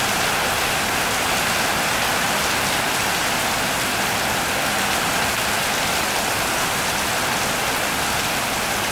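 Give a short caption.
Steady rain drumming on an iron roof and splashing on wet paving: a dense, even patter of countless drops with no breaks.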